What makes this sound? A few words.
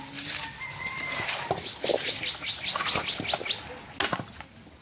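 rooster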